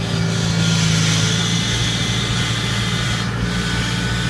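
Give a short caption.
Diesel engine of a Kubota tracked rice combine harvester running steadily as it drives along a dirt track.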